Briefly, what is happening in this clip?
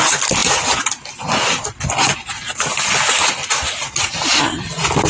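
Laptop packaging being unpacked by hand: irregular rustling and crinkling of plastic and cardboard, with scattered short taps and clicks.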